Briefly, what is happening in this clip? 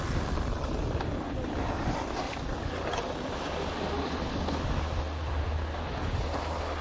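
Wind buffeting the microphone: a steady rushing with a low rumble.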